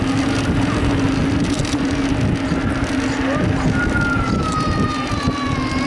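Rushing wind and road noise on a camera riding along on a mountain bike, over a steady low hum. From about three seconds in, high drawn-out calls slide slowly down in pitch.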